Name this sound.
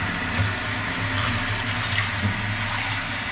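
faucet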